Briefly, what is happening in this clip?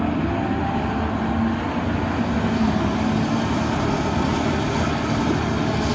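Caterpillar hydraulic excavator running steadily as it digs, its pitch rising and falling as the load changes.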